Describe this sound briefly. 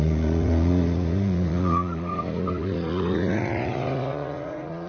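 Two cars launching side by side in a street race, engines revving hard and climbing in pitch as they pull away.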